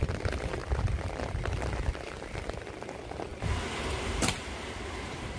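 Rain falling with a steady hiss, brighter in the last couple of seconds, with one sharp click a little before the end.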